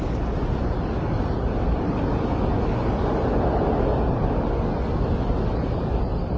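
Steady low rumble of an ambient soundscape mix, an even noise with no distinct events that swells slightly about halfway through.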